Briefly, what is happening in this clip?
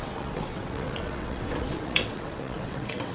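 Eating sounds of a man eating rice and mutton by hand.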